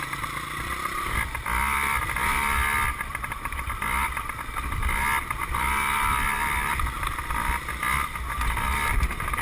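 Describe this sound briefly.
Small dirt bike engine running while riding along a dirt trail, heard from a camera mounted on the bike.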